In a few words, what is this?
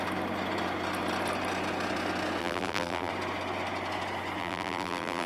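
diesel engine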